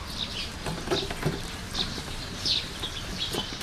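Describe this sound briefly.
A rooster crowing.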